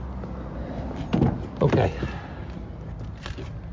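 A Ford S-Max's door latch clicks open sharply, with a fainter click a couple of seconds later.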